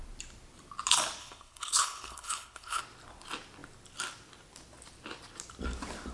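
Close-up crunching of kettle-cooked potato chips being bitten and chewed: a string of crisp, irregular crunches.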